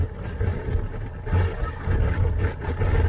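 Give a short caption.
Motorcycle engine running on the move, with wind rushing over a helmet-mounted microphone.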